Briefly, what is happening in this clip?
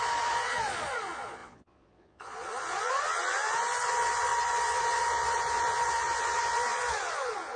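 EGO 18-inch battery-powered chainsaw running in several separate bursts, each spinning up to a steady high electric whine and winding down as the trigger is released, with the chain cutting through wood.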